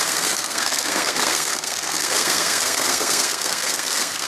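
Crumpled brown packing paper and bubble wrap rustling and crinkling steadily as hands dig through a cardboard shipping box.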